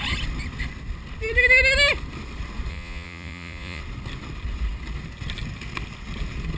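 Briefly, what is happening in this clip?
Dog sled runners sliding over snow, a steady low rumbling hiss.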